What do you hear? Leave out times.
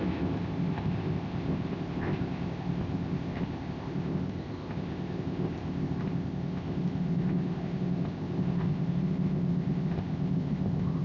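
Road traffic: a vehicle engine running with a steady low hum over road noise.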